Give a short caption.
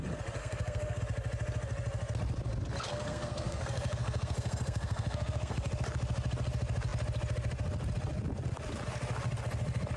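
Motorcycle engine running steadily as the bike is ridden slowly over a rough dirt track.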